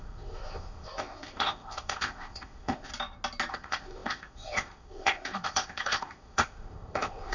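Irregular small clicks and taps as the compressor's start capacitor, its bolt and wiring are handled and fitted by hand. A cat meows several times, each call rising and then falling in pitch.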